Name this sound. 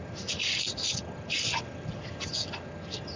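hand handling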